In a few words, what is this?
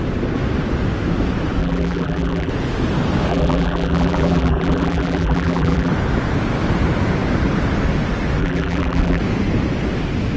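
ocean surf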